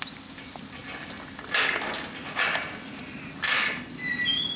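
A crow cawing three times, about a second apart, over a steady low background hum, with a few thin high notes near the end.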